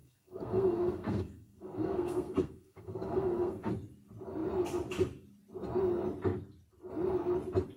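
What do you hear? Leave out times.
Samsung washing machine in its wash cycle.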